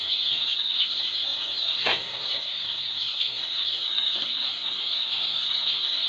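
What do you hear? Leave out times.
Hundreds of day-old chicks peeping together in a continuous, dense, high-pitched chorus.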